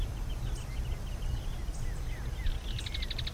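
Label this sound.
cardinal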